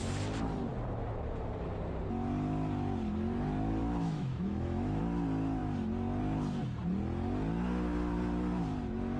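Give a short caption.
Polaris RZR turbo side-by-side's engine, heard from inside the cab, revving up and falling back again and again as it is driven along the trail.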